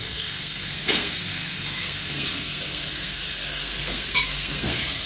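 Food sizzling as it fries in a pan, a steady hiss, with a light tap about half a second in and another near the end.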